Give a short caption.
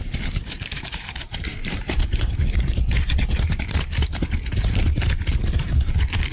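Disposable gloves rubbing and crinkling in fast, aggressive hand movements close to a microphone: a rapid run of rustles, snaps and taps.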